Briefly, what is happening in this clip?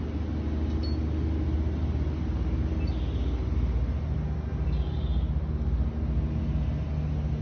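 Sharp cracks of golf clubs striking balls.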